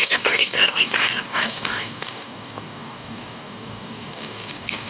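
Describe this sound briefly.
A candy tube's wrapper being torn open and crinkled by hand: scattered crinkles.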